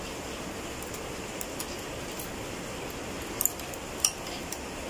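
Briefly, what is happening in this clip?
Metal transfer tool clicking against the latch needles of a knitting machine as stitches are lifted and moved onto neighbouring needles for lace holes.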